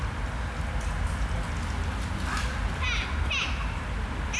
The green areas amongst apartment blocks here are quiet spaces in the center of the city. There is not so much activity. Busy roads are distant while children playing close by. A helicopter passes by sounding loud for a moment. Sirens come and go.
Trams rumble on the main roads contributing to the constant bass frequencies that permeate many city areas.
Deutschland, 1 September 2021